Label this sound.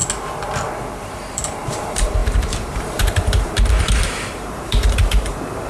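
keyboard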